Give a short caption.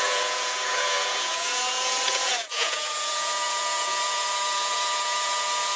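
Electric power tool running while working wood, its motor whine dipping and rising in pitch as the load changes.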